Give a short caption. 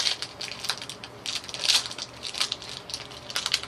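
Plastic snack wrapper crinkling and rustling as it is handled and pulled open, in irregular bursts.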